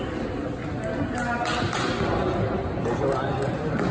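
Spectators chattering in an echoing sports hall during a floorball penalty shot, with a few light clicks about one and a half seconds in and a sharp knock near the end as the shooter reaches the goalkeeper.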